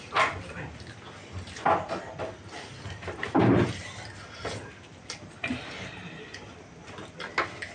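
Noodles being slurped and eaten, in several short separate bursts, the loudest about three and a half seconds in, with a few light clicks of forks against plates in between.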